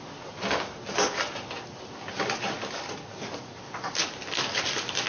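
Plastic tackle packages crinkling and clicking as packs of fishing hooks and weights are handled and set down on a wooden desk: a run of short, uneven clicks and rustles, loudest about half a second in and again around three and a half seconds in.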